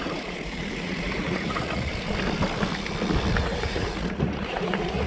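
Mountain bike rolling down a dirt singletrack, heard from a camera on the handlebar: a continuous rush of tyre and trail noise with frequent small knocks and rattles from the bike over bumps.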